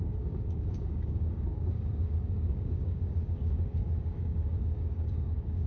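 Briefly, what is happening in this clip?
Cabin noise inside an Airbus A321 rolling on the ground after landing: a steady low rumble of engines and wheels.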